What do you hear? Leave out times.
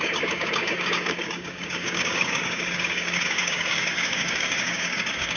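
Truck engine running hard under load while towing a stuck pickup out of soft sand, with a fast steady rattle.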